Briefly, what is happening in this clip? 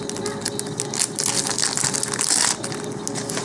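Clear plastic shrink-wrap crinkling and tearing as it is peeled off a stack of trading cards: irregular crackles with sharp little clicks.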